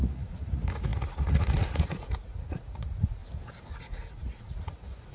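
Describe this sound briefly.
Clear plastic snack bag crinkling and rustling in irregular bursts as a dog noses into it and eats, over a low rumble.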